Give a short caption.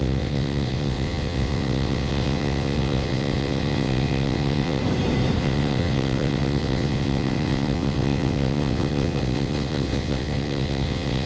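Freight train passing close by at speed: a steady, loud rumble and rattle of open-top gondola cars rolling over the rails.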